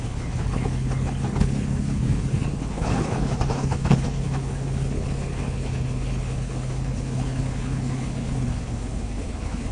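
Steady low hum of an engine running at one pitch, which stops about eight and a half seconds in.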